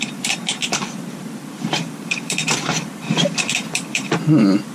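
Irregular light clicks and clinks of small parts and hand tools being handled on a workbench during a chainsaw teardown, coming in quick clusters.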